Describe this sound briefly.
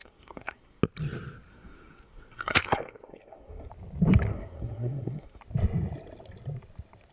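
Sea water sloshing and splashing around a camera at the waterline as a diver swims through choppy water, with many short sharp clicks and a few louder splashes.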